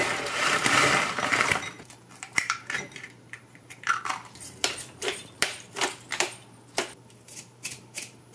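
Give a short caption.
Kitchen prep sounds: a wooden spoon stirring and scraping ingredients in a glass mixing bowl, in two noisy spells.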